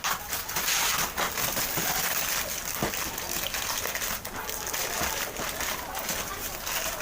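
Plastic wrapping crinkling and rustling as a bundled power cord is pulled free of its plastic packaging, with a few sharp crackles along the way.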